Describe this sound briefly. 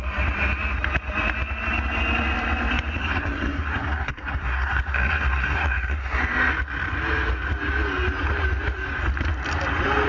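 Onboard sound of a small electric race kart at speed: the motor and drivetrain whine rises and falls in pitch as it speeds up and slows for the corners, over a heavy rumble of wind and vibration on the microphone.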